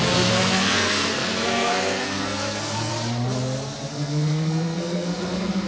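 Group C prototype race car engines running, their pitch sliding down over the first few seconds, then rising again a little after halfway as a car accelerates.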